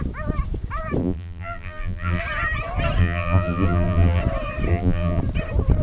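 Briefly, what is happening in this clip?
A pack of beagles baying as they run a rabbit line.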